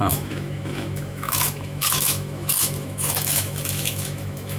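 Crunchy homemade cassava chip (kripik singkong) being bitten and chewed: several sharp crisp crunches in the first three seconds, then fainter chewing crunches.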